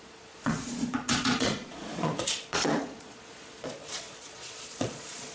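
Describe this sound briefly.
Powdered ore and sodium hydroxide mixture scooped from a plastic tub with a plastic scoop and poured into a stainless steel cylinder.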